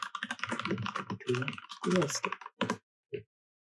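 Fast typing on a computer keyboard for nearly three seconds, then two single key presses near the end.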